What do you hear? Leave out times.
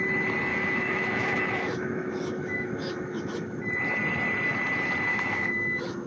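Traxxas TRX-4M RC crawler driving over grass: its small electric motor and gears run with a steady high whine over a rushing noise.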